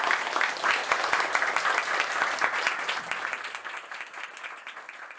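Small audience applauding, a dense patter of many hands clapping that fades out over the last few seconds.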